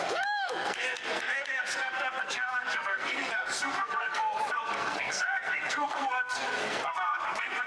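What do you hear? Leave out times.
A man's voice amplified through a handheld megaphone, over the chatter of a crowd.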